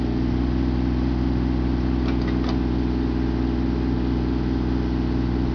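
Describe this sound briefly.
E32 mini excavator's diesel engine running steadily as it digs a trench.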